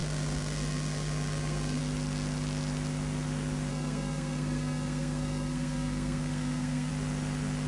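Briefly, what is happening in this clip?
Steady electrical mains hum picked up by the sound system.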